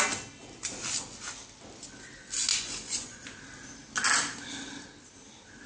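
Kitchen knife cutting through a bread sandwich on a stainless steel plate: a series of short scrapes and clicks of the blade and bread against the metal plate, the loudest about four seconds in.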